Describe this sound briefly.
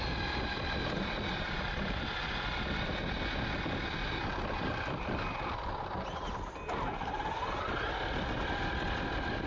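Traxxas X-Maxx RC monster truck's electric motor and drivetrain whining, rising and falling in pitch with speed, over a steady rumble and rattle of the chassis, heard from a camera mounted on the truck.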